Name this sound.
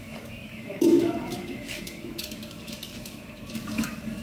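cooking pot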